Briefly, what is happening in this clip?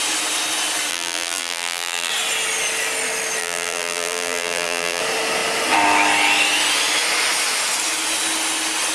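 Dust extractor running steadily throughout while a Bosch GCM8SJL sliding mitre saw makes two cuts through timber. Each time.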